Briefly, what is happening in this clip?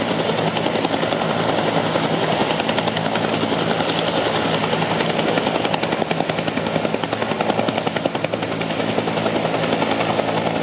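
Helicopter hovering low over the lake to draw water, its rotor and engine running loud and steady.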